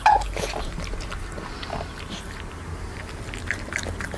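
Small dog eating a bowl of chicken, vegetables and quinoa: soft chewing and mouth sounds with faint scattered clicks, two of them sharper near the end. One brief, louder sound with a falling pitch comes just after the start.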